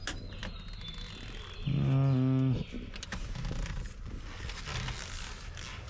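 2004 Pontiac GTO's horn sounded once, a single steady blast lasting about a second, around one and a half seconds in. A sharp click comes shortly before it, and there is light handling noise around it.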